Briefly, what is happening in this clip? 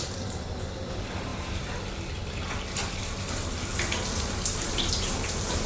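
Shower water running steadily, with small splashes and drips.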